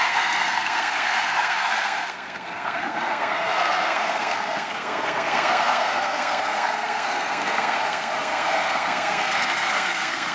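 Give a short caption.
Moped engine running under way, mixed with a steady rushing noise of wind and road. The sound changes abruptly a few times.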